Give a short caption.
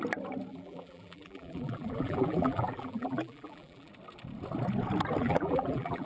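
Scuba diver breathing through a regulator underwater.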